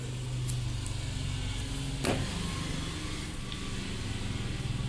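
A steady low mechanical hum, with one sharp click a little over two seconds in.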